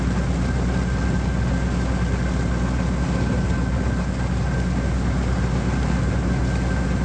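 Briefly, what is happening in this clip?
Holder compact orchard tractor's diesel engine running steadily at working speed while mowing, with a thin steady high whine above the engine note.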